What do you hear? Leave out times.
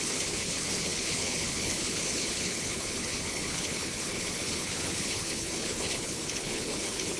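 Steady engine, tyre and wind noise of a moving bus, heard from inside the cabin.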